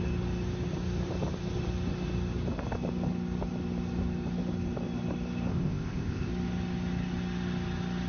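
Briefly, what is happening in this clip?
Speedboat engine running steadily at speed, a constant drone, with wind and water rushing past the hull beneath it.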